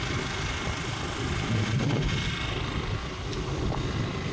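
Motor scooter riding along a road: steady engine and road noise with wind on the microphone, growing louder for a moment about two seconds in.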